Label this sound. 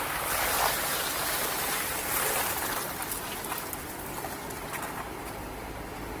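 jeep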